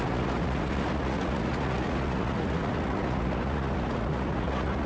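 The three RS-68 engines of a Delta IV Heavy rocket firing as it climbs after liftoff: a steady, deep noise that holds even throughout.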